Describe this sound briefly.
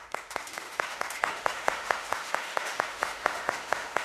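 A congregation applauding.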